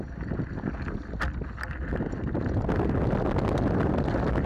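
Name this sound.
wind noise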